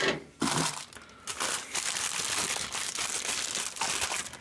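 A sharp, loud rustle right at the start, then packaging crinkling steadily as it is handled.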